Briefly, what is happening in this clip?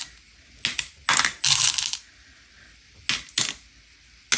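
Candy-coated M&M's chocolates clicking and clattering against one another as a hand rummages through them in a bowl and picks pieces out. The clicks come in irregular quick bursts with short pauses between.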